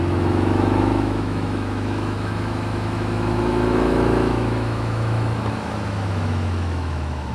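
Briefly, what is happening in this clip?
BMW R1200GS boxer twin running through its stock exhaust while riding, the engine note rising and falling as the throttle is opened and rolled off several times.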